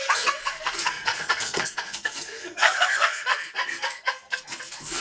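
People laughing in short, choppy bursts.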